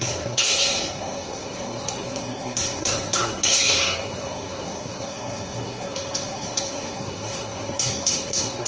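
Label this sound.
hammer and anvil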